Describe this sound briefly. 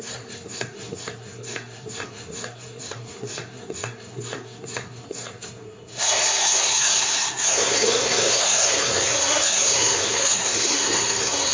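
Latex balloons being handled.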